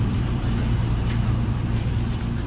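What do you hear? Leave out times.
City bus engine idling, heard from inside the passenger cabin.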